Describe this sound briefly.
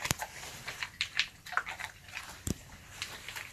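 Dog eating from a plastic slow-feeder bowl: faint, irregular clicks and chewing as it works food out of the maze.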